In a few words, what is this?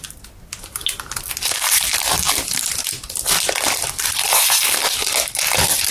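cellophane wrap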